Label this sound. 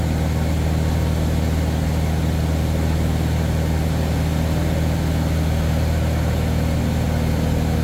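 helicopter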